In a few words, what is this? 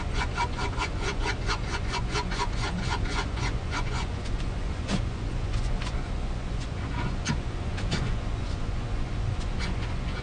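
file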